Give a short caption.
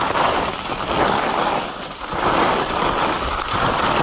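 Skis carving and scraping over groomed, chopped-up piste snow.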